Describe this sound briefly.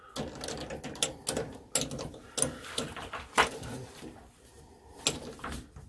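Irregular metal clicks and knocks as a lathe's collet chuck is tightened hard by hand with its chuck key.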